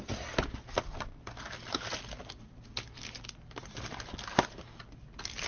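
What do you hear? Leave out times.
Plastic shrink-wrap crinkling and tearing as a 2018-19 Panini Select Basketball hobby box is unwrapped and opened, with irregular rustles and sharp little clicks of cardboard and card packs being handled.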